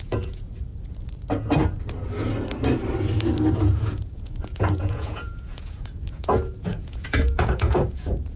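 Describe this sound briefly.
Light knocks and clinks of things being handled, a dozen or so scattered irregularly, a few ringing briefly.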